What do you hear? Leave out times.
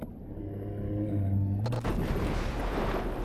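Camera plunged under lake water. The sound is muffled.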